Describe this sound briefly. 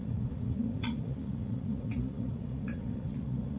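Irregular wet clicks and smacks of a person's mouth chewing food, about a dozen in the span, over a steady low hum.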